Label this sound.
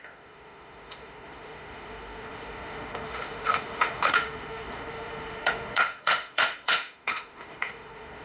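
hammer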